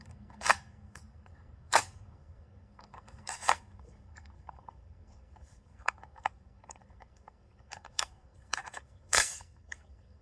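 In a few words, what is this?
rifle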